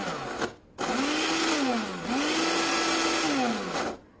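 Small personal blender (mixie) grinding onion and garlic into a paste in pulses: the motor cuts out just under a second in, runs for about three seconds, then cuts out and starts again near the end. In each run its whine climbs and then sags as the blades bog down in the onion.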